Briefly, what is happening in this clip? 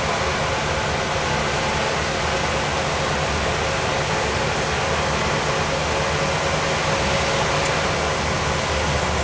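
Heavy truck's engine running steadily with road and tyre noise, as heard inside the cab of a tractor-trailer on the move.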